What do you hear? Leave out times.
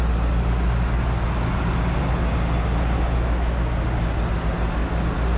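Diesel engine of a tanker truck, a tractor unit pulling a tank semi-trailer, running steadily as the truck drives past and moves off.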